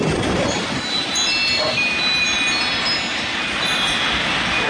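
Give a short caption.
Porch wind chimes ringing on and on, a jumble of high, overlapping tones, as gusty wind comes and goes. Several louder rushes of wind swell and fade.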